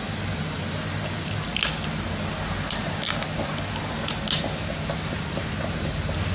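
Cooked mussel shells clicking against each other as they are handled and pried apart: about five short, sharp clicks in the middle stretch, over a steady low hum.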